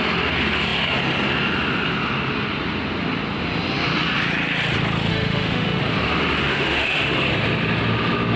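A motor vehicle's engine running steadily, a low humming drone with a slight swell now and then.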